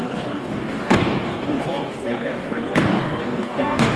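Basketball bouncing on a hardwood gym floor: two sharp bounces about two seconds apart, over faint background voices in the gym.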